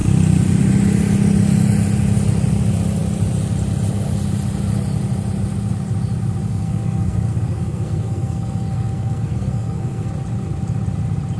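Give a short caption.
Steady low rumble of road traffic, with motorcycle engines running close by.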